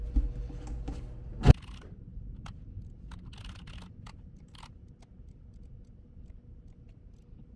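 Handling noises: a sharp knock about one and a half seconds in, then brief rustling and light clicks that thin out to faint ticks.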